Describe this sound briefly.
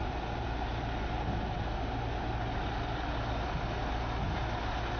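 Concrete pump truck running steadily while pumping concrete: an even diesel drone with no break or change.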